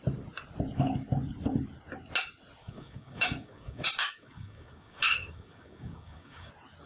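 Pitted black olives tipped from a bowl into a clear plastic food-chopper bowl: a run of soft knocks as they drop in during the first two seconds, then five sharp clinks.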